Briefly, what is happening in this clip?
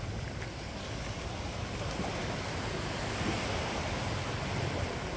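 Sea waves washing onto a sandy beach.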